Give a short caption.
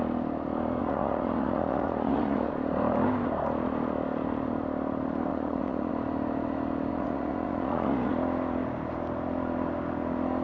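Motorcycle engine running at a steady riding pace over a rough dirt track, with the bike rattling over the bumps.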